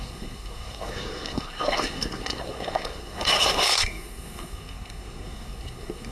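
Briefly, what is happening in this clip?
Shallow stream water sloshing and trickling as hands grope underwater along the bank, with scattered small clicks, scrapes and rustles of grass and branches close to the camera.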